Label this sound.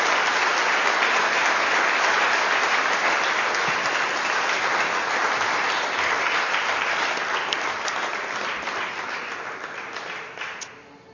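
applause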